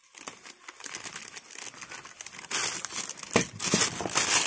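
Plastic packaging crinkling as wrapped parts are handled, faint at first and growing much louder about three seconds in.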